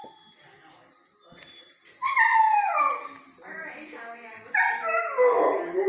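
A young dog giving two long, loud howling whines through the kennel fence, each falling in pitch: one about one and a half seconds in, and a second, longer one near the end.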